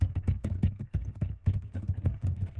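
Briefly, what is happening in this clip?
Typing on a computer keyboard: quick runs of keystrokes in bursts.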